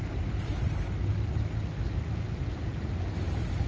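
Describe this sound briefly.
Water from a tiered stone fountain and its spray jets splashing steadily into the basin.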